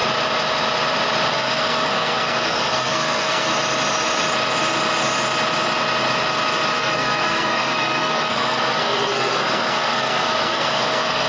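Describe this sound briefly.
Colchester metal lathe running at a steady speed with an even gear whine, while a homemade ball-turning attachment cuts a brass workpiece.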